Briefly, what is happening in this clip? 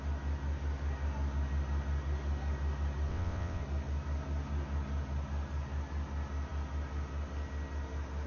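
Truck-mounted crane's engine running steadily under load, a deep pulsing hum.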